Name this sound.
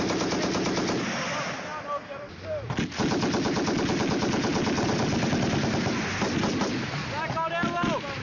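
machine gun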